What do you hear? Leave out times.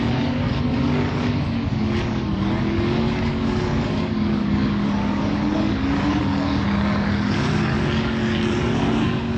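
Several enduro race cars' engines running hard around a dirt oval. Their pitch rises and falls again and again as the cars accelerate, lift and pass.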